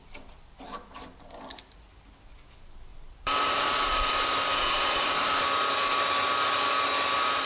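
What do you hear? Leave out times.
Light scratching strokes of hand-sanding a wooden board with folded sandpaper.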